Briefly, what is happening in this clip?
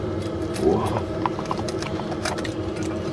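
Small clicks and light clatter of camp cookware being handled: an aluminium mess tin, a food pouch emptied into a small pot and metal tongs.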